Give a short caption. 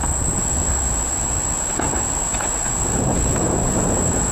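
A tennis ball bounced a few times on a hard court with light taps.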